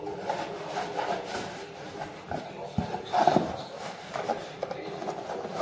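Cotton tea towel rubbing and squeaking against a clear plastic food container as it is dried by hand, with irregular handling noise and small knocks, and a louder moment just under three and a half seconds in.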